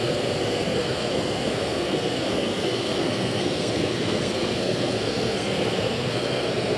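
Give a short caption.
Small creek spilling over a low cascade of logs and debris: water rushing steadily.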